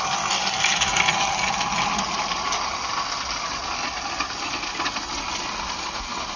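G scale model Simplex locomotive's motor and gearing whirring as it runs along the track, with many small clicks from the wheels on the rails. It grows gradually fainter as the loco moves away.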